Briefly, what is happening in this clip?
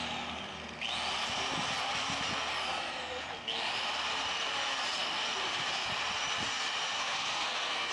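A handheld electric power tool whining steadily at high speed while the elephant's foot nails are trimmed.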